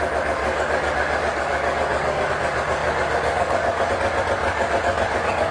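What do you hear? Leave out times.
Honda VTX 1800's large V-twin engine idling steadily.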